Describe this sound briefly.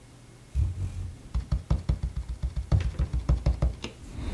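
Fingers tapping the rubber pads of a Native Instruments Maschine controller.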